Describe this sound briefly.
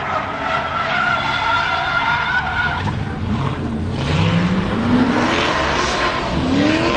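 Drift cars, a Nissan 240SX and a Porsche 944, sliding through corners: engines revving up and down in repeated rising and falling sweeps, over long stretches of tyre squeal.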